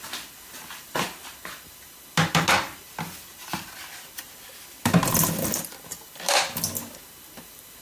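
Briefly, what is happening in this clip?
Scattered plastic clicks and knocks as the washing machine's plastic detergent drawer is pulled out and handled.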